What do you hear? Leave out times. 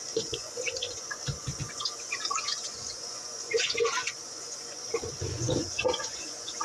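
A thin stream of tap water runs onto raw meat in a stainless steel colander over a steel sink, with a steady hiss. Scattered wet splashes, drips and small knocks come as the meat and colander are handled.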